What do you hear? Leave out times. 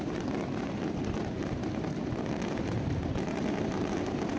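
Daytime fireworks barrage.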